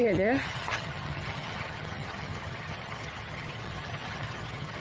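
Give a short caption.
Tamarind masala and fried rohu fish pieces sizzling steadily and softly in oil in a frying pan. The oil has separated from the masala, the sign that the masala is cooked through.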